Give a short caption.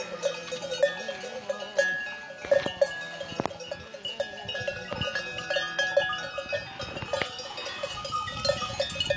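Bells on a grazing cattle herd clanking and ringing unevenly as the animals move, several bells at different pitches sounding at once.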